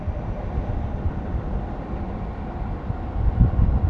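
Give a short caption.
Keio Line electric commuter trains.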